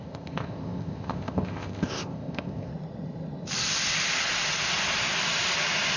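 Ginger fish sauce poured into a hot cast-iron skillet, hitting the pan with a sudden loud sizzle about three and a half seconds in that then goes on steadily as the sauce boils on contact. Before it, a few light knocks.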